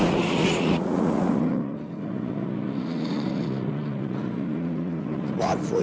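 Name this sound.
train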